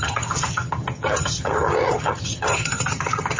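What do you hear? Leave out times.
A blue-crowned conure biting and mouthing a small steel bell: rapid clicks and clinks of the beak on the metal.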